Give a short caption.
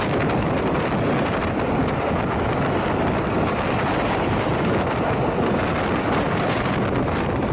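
Passenger train running at speed, heard through an open carriage window: a steady rumble of wheels on track, with wind buffeting the microphone.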